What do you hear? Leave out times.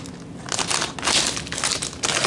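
Hands tearing open a cardboard biscuit box and crinkling a foil wrapper: sharp rips and paper-card handling clicks.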